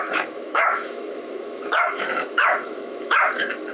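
Yorkshire terrier barking at its own reflection in a mirror, taking it for another dog. About six short, sharp, high barks come roughly one every two-thirds of a second.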